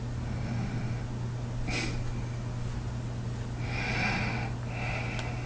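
Two short breaths close to the microphone, about three and a half and four and a half seconds in, over a steady low electrical hum, with a sharp click about one and a half seconds in.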